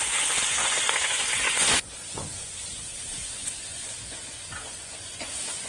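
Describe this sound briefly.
A piece of fish rubbed with turmeric and salt sizzling in hot oil in an aluminium kadhai.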